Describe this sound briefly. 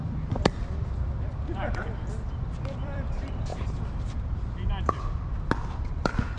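Pickleball paddles striking a hollow plastic ball in doubles rallies: a string of sharp pops at irregular intervals, some loud and close, others fainter.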